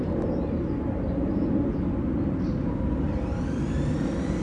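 Steady low rumble throughout. About three and a half seconds in, the model boat's electric drive motor whines up in pitch and then holds, several tones together, as it speeds up.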